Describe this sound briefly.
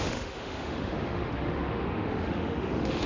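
Explosive demolition of large domed buildings.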